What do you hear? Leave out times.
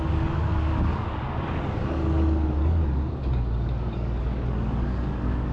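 Street traffic.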